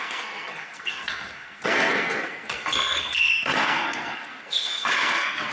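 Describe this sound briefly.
Badminton rally.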